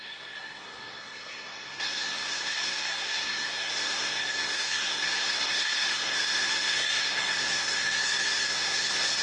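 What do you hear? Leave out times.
F-16 Fighting Falcon's single jet engine.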